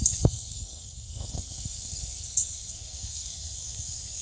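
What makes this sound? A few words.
cardinal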